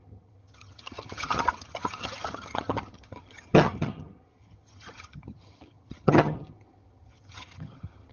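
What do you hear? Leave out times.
Pieces of dry, seasoned split firewood being tossed and landing with sharp wooden clunks.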